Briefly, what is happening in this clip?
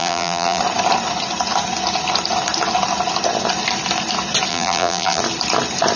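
Tap water running in a thin stream into a sink: a steady splashing hiss.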